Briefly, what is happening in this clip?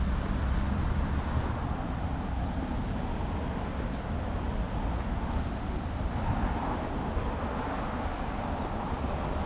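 Steady outdoor road traffic noise with a strong low rumble.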